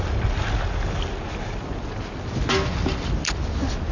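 Battlefield ambience from a film soundtrack. A low rumble eases off about one and a half seconds in, and a single sharp crack rings out near the end, with a fainter click shortly before it.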